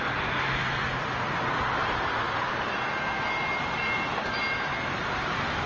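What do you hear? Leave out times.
City street noise: traffic with a steady low rumble.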